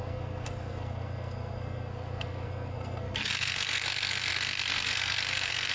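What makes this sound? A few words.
impact wrench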